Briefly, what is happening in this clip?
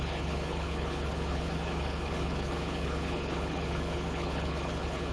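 Miele W1 Classic WDB030 front-loading washing machine in its spin, running up to 1400 rpm.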